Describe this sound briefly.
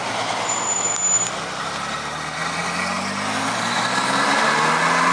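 Ferrari F40's twin-turbo V8 pulling away.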